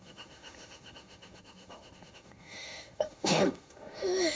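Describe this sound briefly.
Low room noise broken by a few sharp clicks.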